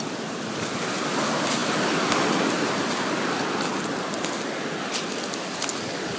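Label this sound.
ocean waves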